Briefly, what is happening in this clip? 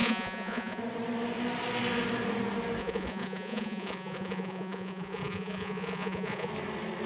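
Mini stock race cars' four-cylinder engines running at speed around the oval in a steady drone, their pitch rising and falling as they go through the turns and down the straights.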